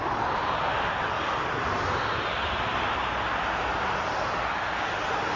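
Twin-engine jet airliner's engines running as it rolls out on the runway just after landing: a steady, even jet noise.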